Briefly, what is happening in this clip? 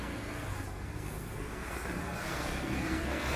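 Street traffic: motor scooters and cars passing close by on a narrow street, their small engines rising and fading in turn over a steady background rumble.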